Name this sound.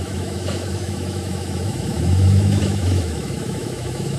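diesel engine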